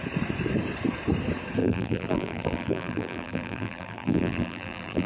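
Caterpillar backhoe loader's diesel engine running as it wades through a fast-flowing flooded river, over the steady rush of the water. Irregular low thumps of wind buffet the microphone.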